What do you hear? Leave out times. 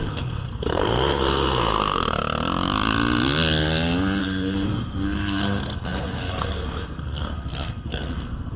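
A motor vehicle's engine running, its pitch rising and falling again and again as the revs change.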